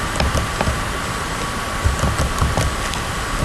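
Computer keyboard keys pressed sparingly: several soft, separate clicks scattered irregularly, over a faint steady tone.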